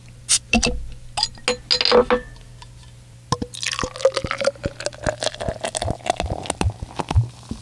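Ice clinking into a glass, then a drink poured in, with the pouring tone rising slowly as the glass fills. A steady low hum runs underneath.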